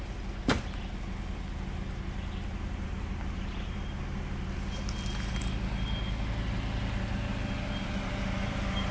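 Engine of a Mitsubishi Pajero SUV running steadily as it crawls up a dirt trail toward the listener, growing slowly louder as it nears. A single sharp click about half a second in.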